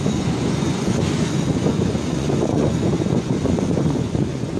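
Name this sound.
diesel locomotive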